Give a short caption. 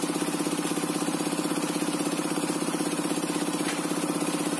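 Single-cylinder 'dompeng' diesel engine running steadily with a knocking beat, driving a table circular saw whose blade spins at speed.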